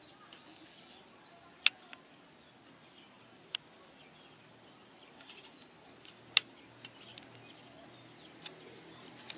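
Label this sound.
vehicle engine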